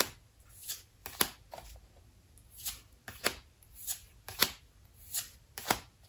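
Trading cards from a booster pack being handled one at a time: a string of light, sharp card snaps, about one every half second to second.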